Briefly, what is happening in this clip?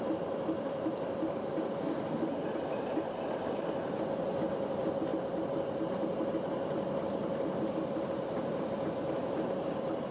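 Class 60 diesel-electric locomotive running steadily with a constant high hum while its train of cement tank wagons slows and stands waiting at a signal.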